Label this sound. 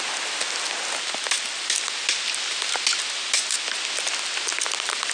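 rain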